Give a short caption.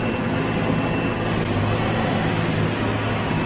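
John Deere 9230 tractor's diesel engine running steadily as the tractor drives over a silage pile, packing it, heard from a camera mounted outside the cab.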